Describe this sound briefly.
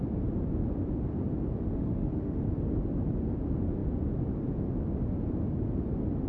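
Steady, unchanging deep noise with no rhythm or pitch, most of it low and little hiss on top: an ambient calming-sound track of the brown-noise kind.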